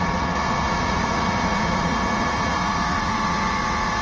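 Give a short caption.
Truck-mounted carpet-cleaning machine running steadily with its high-pressure pump engaged, set to about 1500 rpm: an even hum with a few held tones.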